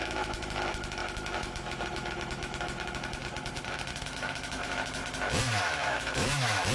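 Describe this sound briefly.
Small two-stroke gasoline engine of a 1/5-scale Kraken RC Vekta.5 car running on its first start.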